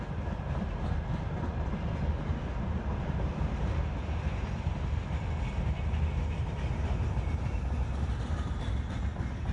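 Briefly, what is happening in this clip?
Freight wagons (tank cars, open wagons and grain hopper cars) rolling past at speed. It is a steady loud rumble with a continuous run of wheel clicks on the rails.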